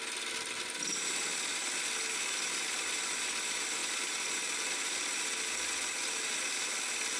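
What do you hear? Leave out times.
Harbor Freight 7x10 mini lathe running with its tool cutting a spinning piece of 1018 steel.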